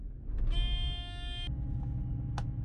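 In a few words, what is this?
tractor engine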